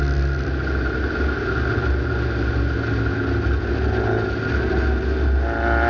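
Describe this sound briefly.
Onboard sound of the Death Buggy's engine: idling steadily.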